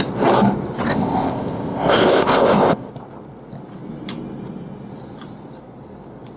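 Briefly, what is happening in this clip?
A person slurping ramen noodles.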